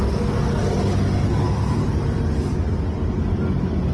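Royal Enfield Himalayan's single-cylinder engine running steadily.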